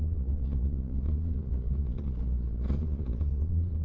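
Double-decker bus heard from its upper deck while driving: a steady, low engine and road rumble, with light rattles and one sharper knock about three seconds in.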